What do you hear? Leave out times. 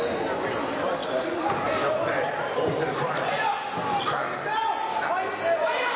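Basketball dribbled and bouncing on a hardwood gym floor during live play, amid steady, echoing chatter and shouts from players and spectators in the gymnasium.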